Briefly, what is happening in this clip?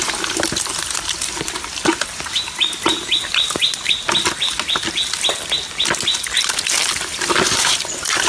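Irregular wet splashing, slapping and squelching in shallow muddy water as catfish are grabbed by hand and thrash in the mud.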